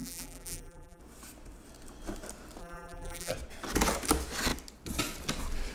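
Crumpled kraft packing paper rustling and crinkling as hands dig through it in a cardboard shipping box. The rustles come in irregular bursts that grow busier about two seconds in.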